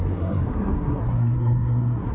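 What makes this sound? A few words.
pickup truck engine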